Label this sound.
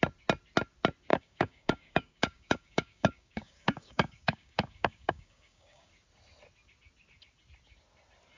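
cleaver chopping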